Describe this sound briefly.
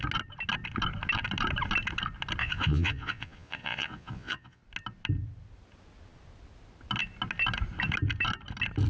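Irregular clattering knocks and rattles close to a marching tenor drum set and its metal mount, the sound of the rig being handled and jostled rather than played.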